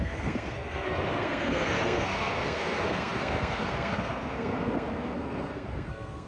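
Jet engine noise from a low formation of Blue Angels F/A-18 Super Hornets flying past. It is a loud, broad rushing noise that swells about a second in, carries a faint falling whistle, and eases a little near the end.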